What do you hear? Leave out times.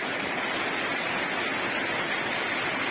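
Hailstorm: hailstones and rain pelting down in a loud, dense, steady din.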